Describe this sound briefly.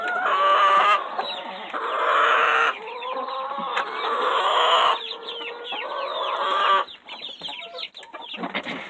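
A crowded flock of chickens, hens and roosters, clucking and squawking densely.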